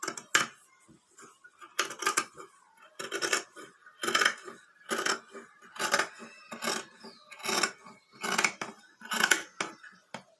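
Large tailor's shears cutting through folded fabric, a steady run of snips about one a second.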